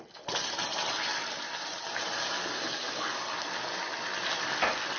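Water poured into hot caramelized sugar in an aluminium saucepan, hissing and bubbling as it boils up. The noise starts suddenly about half a second in and keeps up steadily. A short knock comes near the end.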